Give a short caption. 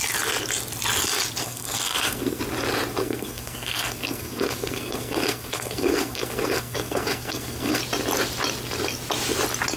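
Close-miked eating: crunchy bites into a crispy breaded fried strip.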